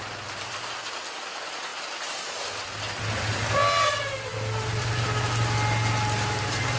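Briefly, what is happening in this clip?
Heavy rain pouring onto a muddy yard and onto elephants' backs.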